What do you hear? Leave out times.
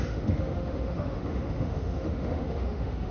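Cab of a JR West 227 series electric train running at speed: the steady low rumble of wheels on rail, heard from inside the driver's cab, with a faint steady hum over it.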